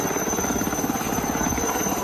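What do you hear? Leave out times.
Indian Coast Guard Chetak (Alouette III) helicopter hovering close by: a continuous rotor noise with a steady high-pitched turbine whine over it.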